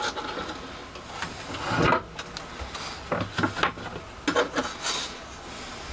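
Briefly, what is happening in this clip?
Thin wooden boards being handled, slid and set down on a benchtop sander's table: scattered light knocks, scrapes and rubs.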